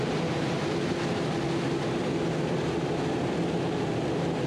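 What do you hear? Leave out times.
Claas Jaguar forage harvester running steadily under load as it chops corn for silage, with a tractor engine running alongside. It is one constant, even machine sound with no breaks.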